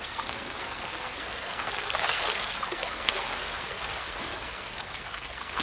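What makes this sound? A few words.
water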